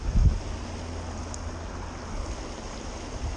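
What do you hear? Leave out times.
Steady rush of water spilling over a small pond spillway.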